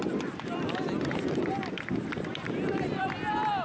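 Indistinct murmur of spectators' voices at a youth soccer match, with scattered short clicks and ticks and a brief raised voice near the end.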